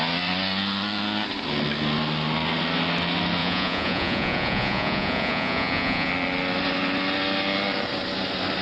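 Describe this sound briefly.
Small two-stroke mopeds revving as they ride past, their engine pitch rising and falling over and over, at times two machines at once.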